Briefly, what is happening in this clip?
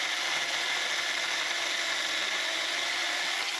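Saker 4-inch mini cordless electric chainsaw cutting through a thick branch under load: a steady motor whine with the chain rasping through wood.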